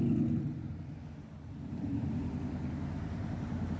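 Motor vehicle engine running nearby, a steady low hum that eases off about one and a half seconds in, then builds again.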